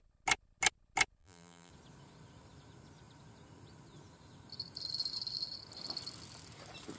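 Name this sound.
insect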